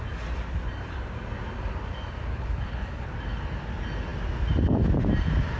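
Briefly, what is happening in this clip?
Amtrak Pacific Surfliner passenger train, led by a Charger diesel locomotive, passing through a station without stopping.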